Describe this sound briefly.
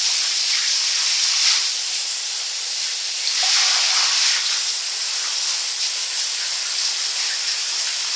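Handheld shower head spraying water onto a crocodilian's scaly back and the tiled floor.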